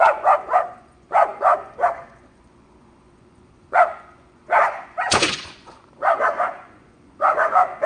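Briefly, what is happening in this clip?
A dog barking over and over in short runs of two to four barks.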